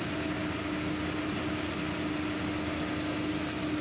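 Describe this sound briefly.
Fire engines running steadily: a constant droning hum under a steady hiss.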